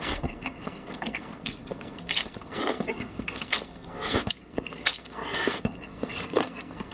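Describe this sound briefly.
Close-up eating sounds: instant noodles being slurped and chewed, with irregular wet mouth clicks and a few short slurps.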